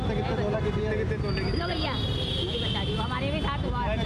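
Street traffic: a vehicle engine runs close by with a steady low rumble, under faint voices. A thin, high-pitched tone sounds for about two seconds in the middle.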